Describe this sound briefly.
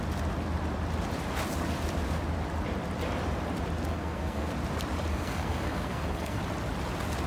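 Water splashing from swimmers' freestyle strokes over a steady low hum, with a few short, sharp slaps of water.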